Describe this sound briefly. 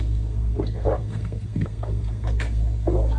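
A person drinking from an aluminium can: several soft, faint swallows.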